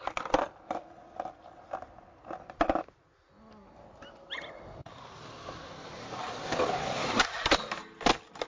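Skateboard on concrete: a string of sharp clacks and knocks, a longer rushing stretch in the middle, then several hard impacts near the end as the board gets away from the rider on a bailed trick at a handrail.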